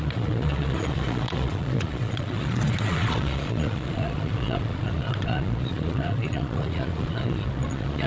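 A car driving in the rain, heard from inside the cabin: a steady low engine and road hum, with raindrops ticking irregularly on the windshield.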